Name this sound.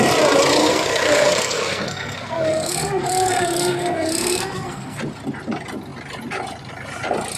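tractor engine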